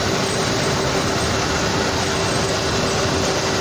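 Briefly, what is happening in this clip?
Plastic extrusion-coating lamination line running: a steady, loud industrial machine noise with a constant hum tone.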